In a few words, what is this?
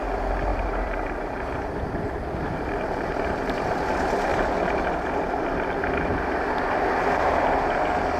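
wind noise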